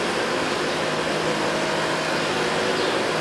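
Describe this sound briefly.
Steady hiss with a low hum underneath that wavers slightly in pitch, like a small motor running.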